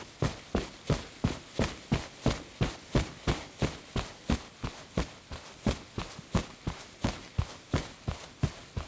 Sound effects > Human sounds and actions
footsteps carpet, run
running, carpet, footsteps, foley